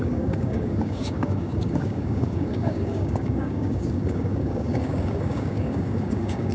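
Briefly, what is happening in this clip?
Indistinct voices of people talking over a steady low rumble, with a few short high calls from gulls now and then.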